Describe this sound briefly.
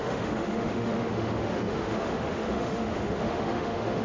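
New York City subway train moving along a station platform: a steady rumble of wheels on rail and running gear.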